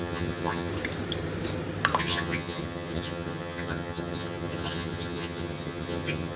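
Hot oil dripping and crackling as fried crinkle-cut fries are lifted and drained in a wire spider strainer over a steel pot of frying oil, with a steady low hum underneath. A cluster of louder clicks comes about one and a half seconds in.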